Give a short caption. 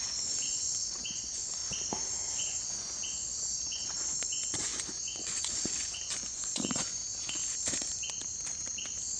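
Chorus of night insects.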